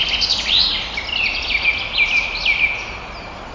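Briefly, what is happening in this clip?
Birds singing.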